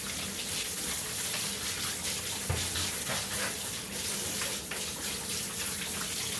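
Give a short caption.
Handheld shower sprayer running steadily, water spraying onto a small dog's coat and splashing into the bathtub.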